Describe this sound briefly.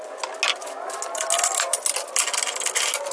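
A carbide turning tool cutting into a spinning maple blank on a wood lathe: a loud, continuous scraping hiss with rapid ticks.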